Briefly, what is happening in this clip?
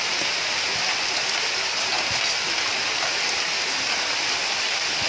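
Steady rain falling, a constant even hiss with scattered light ticks.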